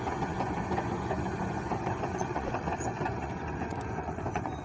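Caterpillar D9T crawler bulldozer's diesel engine running steadily while the machine pushes a load of dirt with its blade.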